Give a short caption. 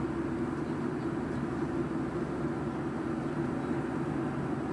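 Steady in-flight cabin noise of a Boeing 757-200 with Rolls-Royce RB211 engines, heard from inside the passenger cabin: engine and airflow noise as an even low drone with a fainter hiss above it.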